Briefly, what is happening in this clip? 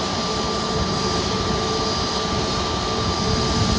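Jet aircraft turbine noise: a steady whine over a broad rush.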